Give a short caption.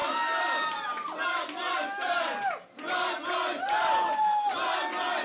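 A crowd of many people yelling and screaming at once, their voices overlapping in long, arching shouts, with two brief dips in the din.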